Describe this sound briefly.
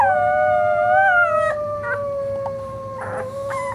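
Two-week-old Boxer puppy howling.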